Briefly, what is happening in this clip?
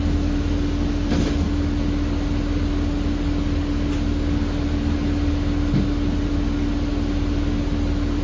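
Cabin sound of a New Flyer C40LFR natural-gas city bus under way: the engine runs up in pitch as the bus gathers speed.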